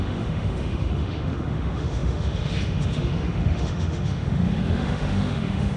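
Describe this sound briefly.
Small birds chirping and calling on and off.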